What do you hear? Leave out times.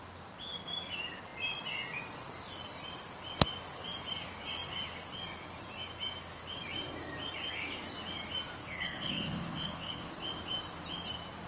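Garden birds chirping in short calls.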